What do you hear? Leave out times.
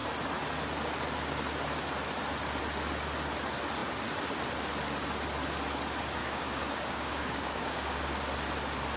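Steady rush of stream water cascading over rocks.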